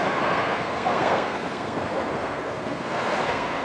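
Calm sea water lapping and sloshing right at the microphone, a steady rushing noise that swells gently about a second in and again around three seconds in, with some wind on the microphone.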